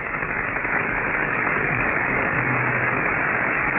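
Receiver hiss from a Yaesu FT-847 on single-sideband (USB) at 27.560 MHz, the 11-metre band, with no voice on the channel. The hiss is dull, with no high end, and grows slowly louder.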